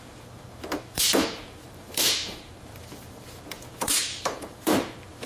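Wiring harness clamps snapping shut as cable bundles are pressed into them: about five sharp snaps, irregularly spaced, each with a short ringing tail.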